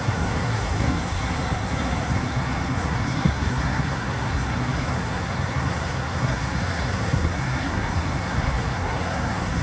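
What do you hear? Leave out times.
Diesel engines of a Taiwan Railways DR3000-series diesel multiple unit idling at the platform: a steady low rumble.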